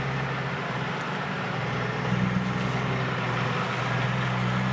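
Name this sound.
goose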